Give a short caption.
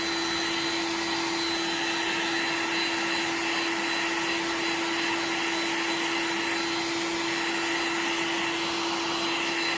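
Electric hot air gun running steadily, blowing on a PVC pipe to heat it: an even rush of blown air with a constant hum and a faint high whine.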